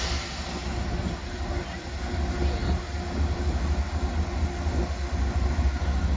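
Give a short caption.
Amtrak diesel locomotive's engine rumbling steadily as it creeps along the track, growing louder as it comes closer.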